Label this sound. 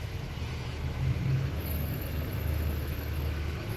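spatula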